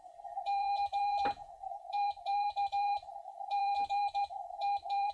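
Xiegu G106 transceiver's CW sidetone: a single mid-pitched tone keyed on and off into Morse dits and dahs in four short groups, as the radio transmits, most likely a CQ call. The keying comes from a capacitive touch paddle the operator is not yet used to.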